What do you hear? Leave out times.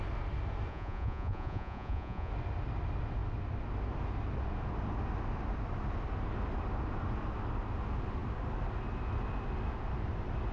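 Steady rush of wind and road noise heard from a moving motor scooter in city traffic.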